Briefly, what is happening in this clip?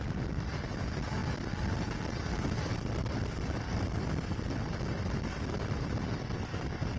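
Snowmobile engine running steadily at speed, mixed with heavy wind rushing over the microphone.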